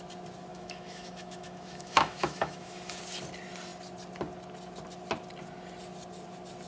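A wooden cotton swab worked into the slots of a rifle's metal birdcage flash hider: faint rubbing with light clicks and taps, three in quick succession about two seconds in and two more single ones later. A steady low hum runs underneath.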